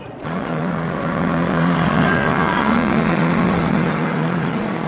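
A motor vehicle passing close by, its engine hum steady in pitch, swelling to a peak about halfway and then easing off. The sound starts suddenly and cuts off suddenly near the end.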